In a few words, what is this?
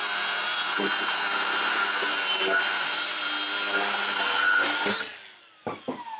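power tool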